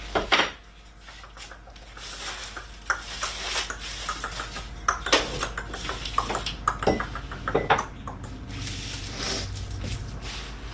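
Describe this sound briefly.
Plastic wrapping crinkling as it is pulled off 3D printer frame parts, with irregular clinks and clacks of metal parts and tools being handled and set down on a table.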